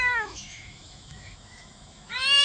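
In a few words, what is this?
cat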